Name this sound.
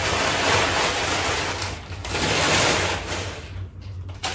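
paper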